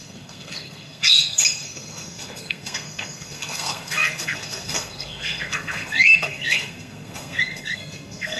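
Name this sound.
lovebird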